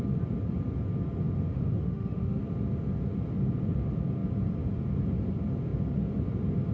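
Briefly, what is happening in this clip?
Steady cabin noise inside an Embraer E175 in its climb after takeoff: the low rumble of its twin GE CF34 turbofans and airflow, with a faint steady whine.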